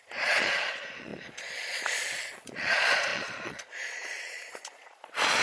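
Heavy breathing of a hiker walking uphill, close to the microphone: three loud breaths about every two and a half seconds, from the effort of the climb.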